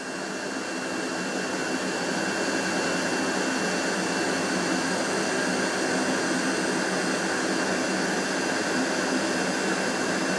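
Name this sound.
machinery hiss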